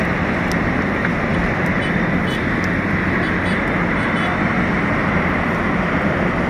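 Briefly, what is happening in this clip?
Steady drone of construction machinery running on site, an even engine noise with no change in pitch.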